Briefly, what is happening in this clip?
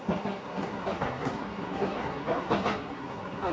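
Tobu Railway commuter train running, heard from inside the passenger car: a steady running noise with wheels clacking over rail joints in repeated, irregular knocks.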